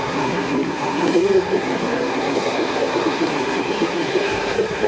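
Stockholm Metro C14 train pulling out of the station, its traction motors giving a whine that rises steadily in pitch as it accelerates, over the noise of wheels on the rails.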